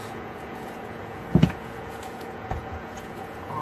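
A ceramic rolling pin rolls out corn tortilla dough on a plastic-wrapped wooden cutting board. There is one sharp knock about one and a half seconds in and a lighter one near three seconds, over the steady hum of a window air conditioner.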